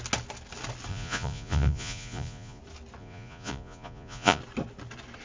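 Foil trading card pack being torn open and handled, with crinkling and scattered sharp clicks; one louder snap about four and a half seconds in.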